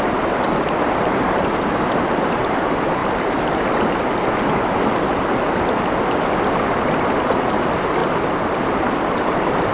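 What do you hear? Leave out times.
Shallow river water flowing over and around rocks in a riffle, a steady, even rush of water.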